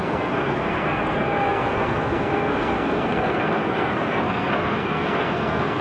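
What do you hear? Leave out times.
Boeing 787 Dreamliner taking off at full thrust: a steady, loud jet roar from its twin turbofan engines through the takeoff roll, liftoff and climb-out, with a few whining tones that slide slowly down in pitch as it passes.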